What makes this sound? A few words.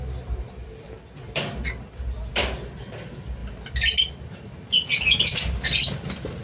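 lovebird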